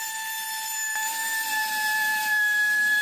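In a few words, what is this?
trim router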